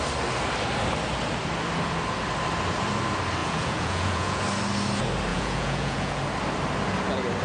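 Steady roadway traffic noise, with a car driving past close by.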